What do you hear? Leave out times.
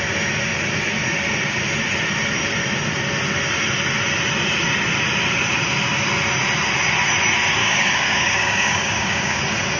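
A-10C Thunderbolt II's twin TF34 turbofan engines running on the ground as the jet rolls and taxis, a steady whine over a rushing roar.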